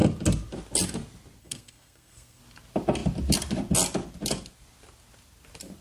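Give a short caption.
Hardware handling noises: clicks and knocks of a screwdriver at the screw of a steel floating-shelf bracket.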